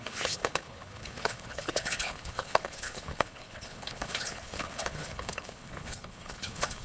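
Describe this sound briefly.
Metal camp stove gear being handled.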